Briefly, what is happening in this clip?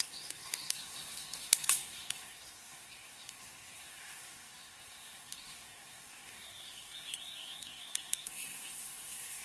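Wood campfire crackling.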